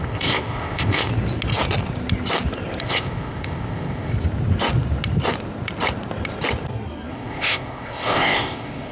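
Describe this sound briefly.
Ferrocerium rod scraped with a steel striker to throw sparks onto chunks of charred wood.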